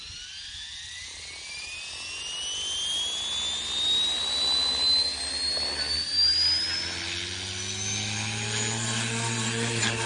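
Align T-Rex 470 electric RC helicopter spooling up on the ground: the motor's whine climbs steadily in pitch, and the low hum of the rotor builds and grows louder in the second half.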